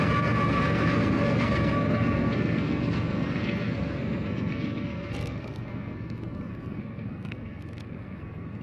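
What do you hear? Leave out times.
A mixed freight train of tank cars, boxcars and covered hoppers rolling past, wheels rumbling and clattering over the rails.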